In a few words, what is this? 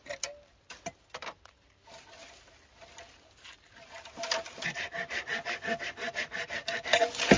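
saw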